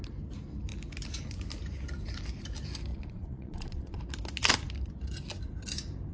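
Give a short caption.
Foil wrapper of a trading card pack torn open and crinkled by hand.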